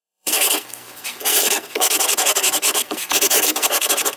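Pen nib scratching across paper in a run of short writing strokes, in several bursts with brief pauses, starting about half a second in.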